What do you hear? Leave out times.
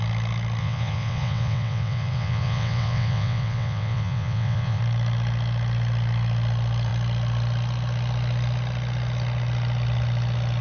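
Farmall M tractor's four-cylinder engine running steadily under load as it pulls a weight-transfer sled.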